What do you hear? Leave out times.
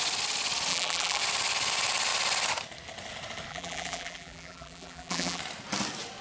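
M4-style airsoft electric rifle firing on full auto with a rapid rattle.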